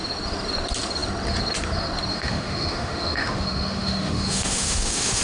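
Insects chirping in a steady high, pulsing trill, with a few small sharp clicks from a trail camera being handled; a rustling noise rises near the end.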